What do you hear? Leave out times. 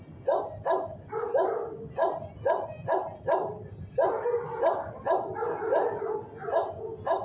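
Dogs in a shelter kennel block barking over and over in quick succession.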